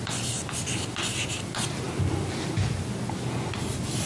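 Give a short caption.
Chalk writing on a chalkboard, faint: light scratchy strokes broken by a series of sharp little taps as the chalk strikes the board.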